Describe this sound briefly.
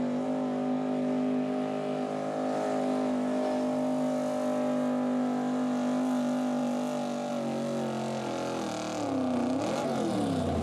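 Gasoline engine of a Chevrolet pickup in the altered stock class, run at high revs under full load as it drags a weight-transfer sled.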